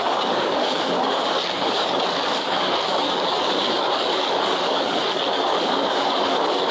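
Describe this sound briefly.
Sea-Doo GTS jet ski running at speed, about 36 mph: a steady engine drone under the rush of water and wind on the microphone.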